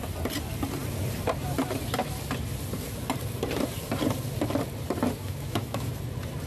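Stir-frying in a wok: a metal spatula clanks and scrapes against the pan in quick irregular strikes, over a steady low rumble and sizzle.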